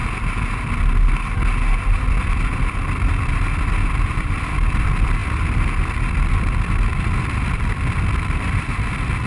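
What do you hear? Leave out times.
BMW 135i's turbocharged straight-six engine under hard acceleration.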